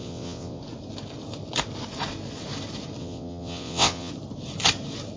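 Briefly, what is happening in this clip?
Soapy sponge being ripped apart by hand into chunks.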